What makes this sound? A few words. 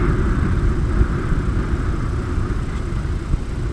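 car engine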